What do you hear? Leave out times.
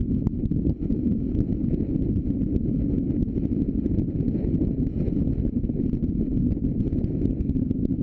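A car driving at steady road speed, heard through a bonnet-mounted action camera: a loud, unbroken low rumble of wind buffeting the microphone, mixed with road and engine noise.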